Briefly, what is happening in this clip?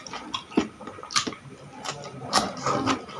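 Close-up eating sounds: chewing and crunching of rice, omelette and raw cabbage eaten by hand, as many irregular sharp crunches and mouth smacks, with the crinkle of raw cabbage leaves being torn.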